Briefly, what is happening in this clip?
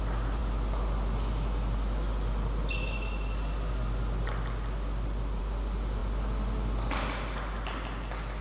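Steady low hum and hiss of the hall's background noise.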